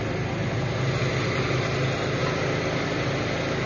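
An engine idling steadily, an even low hum with no breaks or strokes.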